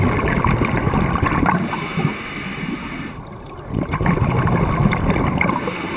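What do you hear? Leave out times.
Scuba diver breathing through a regulator underwater.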